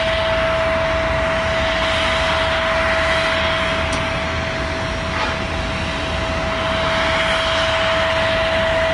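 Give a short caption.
Korean Air airliner's jet noise, steady, with a high whine held at one pitch throughout.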